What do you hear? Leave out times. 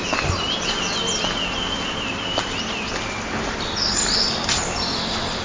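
Small songbirds singing and chirping.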